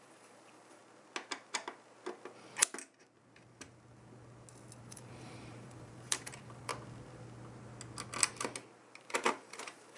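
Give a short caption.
Irregular small clicks and taps of fingers and metal mounting hardware on a motherboard as the CPU cooler's bracket screws are tightened down by hand.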